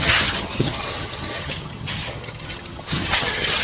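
Paper towel rustling as greasy rubber gloves are wiped, in two short spells, at the start and near the end, with a light knock just before the second.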